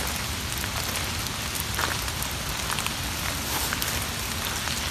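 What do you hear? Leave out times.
Rain falling steadily, with scattered sharper taps of single drops.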